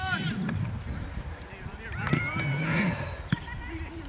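Distant shouts from players across a football pitch: a short high call at the start and a longer held call in the middle, with a couple of sharp knocks in between, over wind rumble on the microphone.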